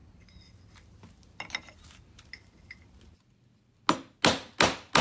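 A few faint clicks, then, in the second half, four crisp cutting strokes of a wood chisel going into a board, about three a second.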